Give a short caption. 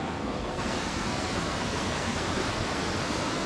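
Mountain stream rushing over rocks.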